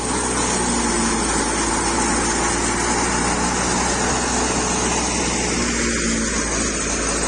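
Wheat thresher running steadily while sheaves of wheat are fed into it: a constant mechanical drone with a steady low hum and a rushing of chaff and air. The sound cuts out for an instant just after the start.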